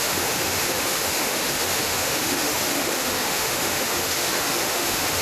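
Decorative water fountain's many jets splashing down into their basin: a steady rush of falling water.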